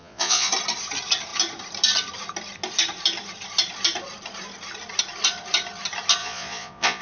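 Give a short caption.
Wire whisk beating eggs and milk in a stainless steel bowl, the wires rapidly clicking and scraping against the metal.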